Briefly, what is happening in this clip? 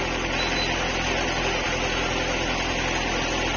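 An engine running steadily at constant speed, a continuous low drone that does not change.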